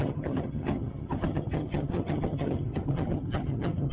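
Rapid gunfire from rifles on a patrol boat, a few shots at first and then a steady run of about five shots a second, over the low rumble of the boat.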